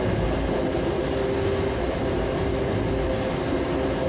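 Commuter rail passenger coach running along the line: a steady rumble with a low, even hum.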